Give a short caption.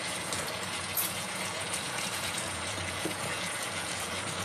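Steady low hum and hiss of kitchen background noise, with a few faint taps as handfuls of chopped capsicum drop into the curry pot.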